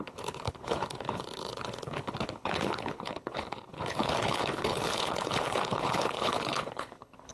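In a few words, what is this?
chip bag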